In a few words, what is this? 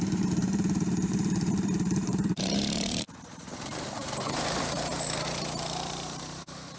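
mini bike engine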